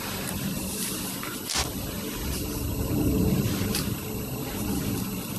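A playing card set down on a tabletop: one short sharp tap about one and a half seconds in, over quiet room tone.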